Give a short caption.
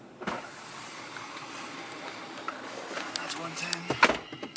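Steady road noise inside a car cabin.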